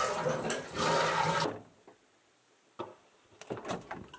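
Toilet flushing, a loud watery rush lasting about a second and a half that cuts off abruptly. A few light clicks and knocks follow near the end.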